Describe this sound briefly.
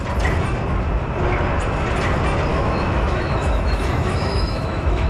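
Steady low rumble of a running carousel, heard from on board the moving ride.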